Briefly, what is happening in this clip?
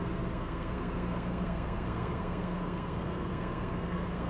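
Steady drone of a ship's engine-room machinery running, a low hum that throbs slowly and evenly.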